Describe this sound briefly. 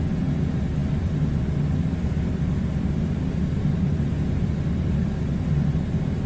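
A steady low rumbling drone with a light hiss above it, even in level and without breaks.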